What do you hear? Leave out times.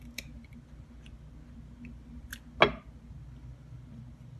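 Kitchen scissors snipping the fins off a small raw fish: a few sharp, separate snips.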